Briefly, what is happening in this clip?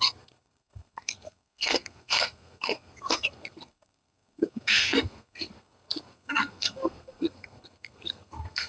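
Close-up mouth sounds of a person eating roast chicken and rice by hand: wet chewing and smacking with crunchy bites, in irregular clusters with short pauses between.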